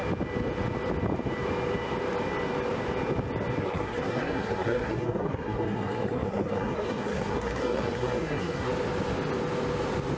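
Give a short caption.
Steady drone of a car ferry's engines and machinery with a constant hum, heard from the open deck with wind on the microphone, as the ship pulls away from its berth.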